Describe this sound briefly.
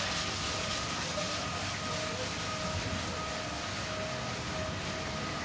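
Würmling Express ride car running along its monorail track, heard from on board: a steady rumble.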